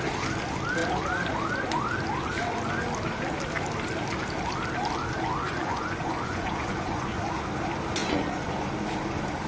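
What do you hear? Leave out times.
Battered fish deep-frying in a large wok of hot oil, sizzling steadily over a low rumble.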